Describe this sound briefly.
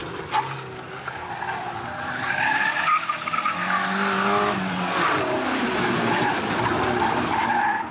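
Small hatchback slalom car's engine revving up and down again and again as the car slides around, its tyres squealing and skidding on dusty asphalt.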